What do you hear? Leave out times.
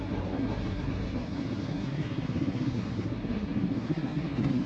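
2018 Triumph Street Scrambler's 900 cc parallel-twin engine running through a Vance & Hines exhaust as the bike is ridden, the note rising and falling with the throttle. A few short sharp cracks stand out over the engine.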